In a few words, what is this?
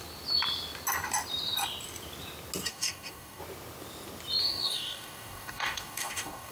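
insects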